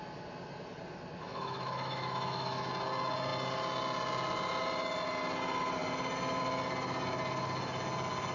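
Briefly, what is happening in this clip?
Face mill with polished carbide inserts on a manual milling machine, cutting an aluminum water pump housing: a steady run of the spindle.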